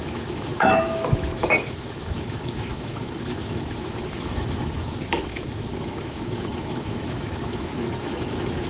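A pot of curry simmering over a fire, a steady bubbling hiss. About half a second in there is a loud ringing metal clank as the aluminium pot lid is set down, then a smaller clink just after. There is a faint tap near the middle.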